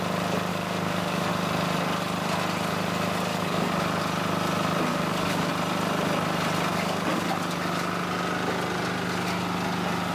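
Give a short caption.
Small stationary engine running a coconut husk shredder at a steady speed, with a steady high whine over the engine hum.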